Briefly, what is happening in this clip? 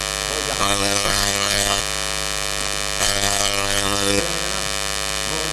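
Steady electrical hum and buzz with a dense ladder of overtones reaching high up: electrical interference noise on the recording, which the uploader puts down to the inverter running the lights.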